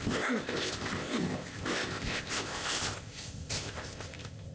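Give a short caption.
A backpack being handled.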